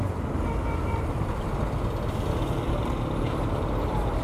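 Honda CB500X's parallel-twin engine running under way in dense city traffic, with a steady rumble of engines and road noise from the surrounding vehicles.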